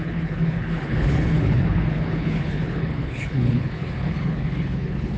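Electric sewing machine running steadily, a constant motor hum, as it stitches a lace border onto suit fabric.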